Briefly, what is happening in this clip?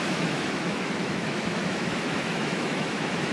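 Ocean waves breaking on rocks and washing over a rock shelf.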